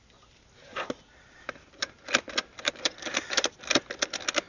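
Ratchet strap being tightened: the ratchet buckle clicking in quick irregular runs from about two seconds in, after a short scrape of the strap.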